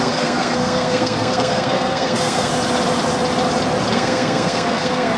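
Steady mechanical hum with a constant hiss, unchanging in level and pitch.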